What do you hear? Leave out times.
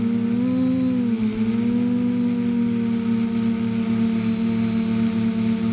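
A drone's electric motors and propellers whining steadily in flight, heard from the onboard camera.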